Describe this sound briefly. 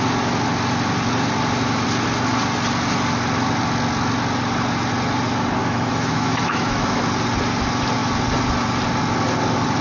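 Engine of a roof-cleaning spray rig running steadily while the roof is sprayed.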